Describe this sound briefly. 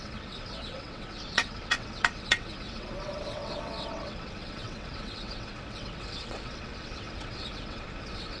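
Sharp taps of a mason's trowel knocking red bricks down into wet mud mortar, in short clusters of two to five taps with pauses between.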